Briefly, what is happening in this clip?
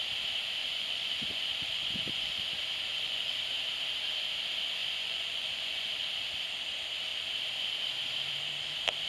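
Handheld HF35C RF analyser's audio output hissing steadily like radio static, with three short clicks.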